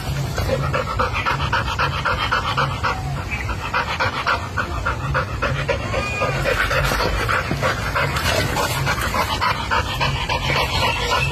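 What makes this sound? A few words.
dog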